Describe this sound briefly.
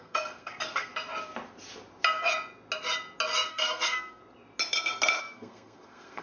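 A metal utensil clanking and scraping against a frying pan on a stove.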